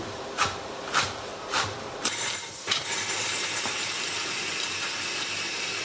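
A knife chopping spring onions on a wooden cutting board, about two chops a second, five in all. Then, from about two and a half seconds in, steady sizzling of chicken pieces frying in a cast-iron skillet.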